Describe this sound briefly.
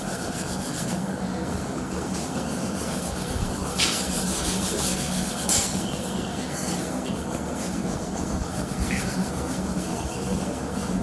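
Oil pastel crayon rubbing on drawing paper in faint, continuous strokes, blending orange and yellow.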